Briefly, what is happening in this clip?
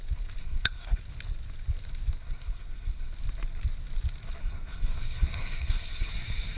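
YT Capra mountain bike riding a dirt forest singletrack, heard from a camera mounted on the bike: a steady low rumble and rattle from the tyres and frame over the rough trail, with wind on the microphone. A high buzzing comes and goes in several stretches, and a few sharp ticks stand out.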